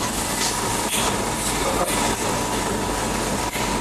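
Laser glass-cutting machine running with a steady hum and hiss and a faint high tone, as its gantry moves the cutting head across the glass sheet.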